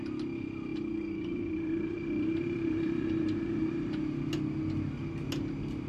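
An engine running steadily at constant speed, a continuous hum with a thin whine above it. Scattered sharp metallic clicks and clinks from work on the truck's wheel hub come over it, a couple of the clearest ones near the end.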